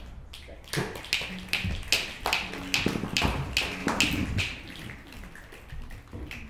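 A run of sharp, evenly spaced taps, about two and a half a second, starting about a second in and stopping after roughly four seconds.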